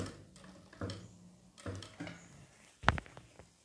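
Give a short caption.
Jack F4 direct-drive industrial lockstitch sewing machine stitching in short slow runs, stopping and starting again as the needle is brought down at each marked point on the cloth.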